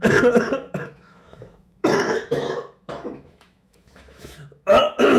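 A man coughing hard, three harsh bouts of coughing with some throat clearing, the last near the end.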